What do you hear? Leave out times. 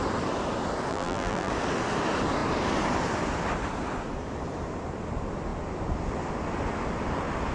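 Ocean surf breaking and washing up a sandy beach, rising and falling in two long swells, with wind buffeting the microphone.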